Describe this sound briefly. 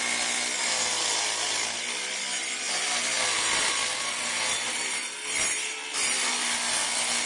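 Mini table saw driven by an 18-volt screwdriver motor through a belt. The blade first spins freely with a steady whine.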